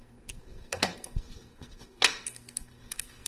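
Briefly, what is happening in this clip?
Metal clinks and taps of rocker box bolts and hand tools being handled while the bolts are started by hand.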